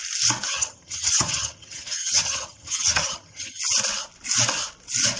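Kitchen knife finely chopping green onions on a wooden cutting board: a steady rhythm of crunchy cuts, about one every 0.7 s, each with a light tap of the blade on the board.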